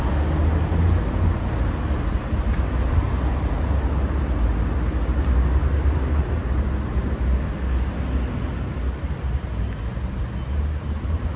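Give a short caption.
Road traffic: motor vehicles driving past in a continuous rumble that swells and eases.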